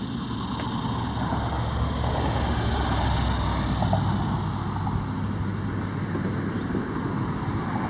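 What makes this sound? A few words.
traffic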